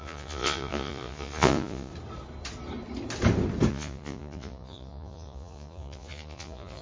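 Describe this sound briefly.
Enclosed cargo trailer's rear ramp door being raised and shut.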